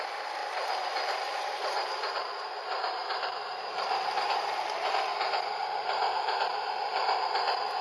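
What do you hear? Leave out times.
Garden-railway model steam locomotive running along the track: a steady rattling, scraping noise that grows louder as it comes close.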